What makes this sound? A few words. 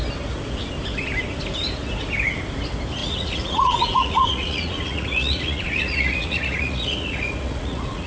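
dove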